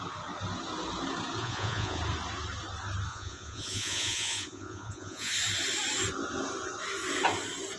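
Hands vigorously rubbing a limp newborn kitten right against the microphone to stimulate it into breathing. It starts as low rustling, and from about halfway in there are three loud hissing rubs of about a second each.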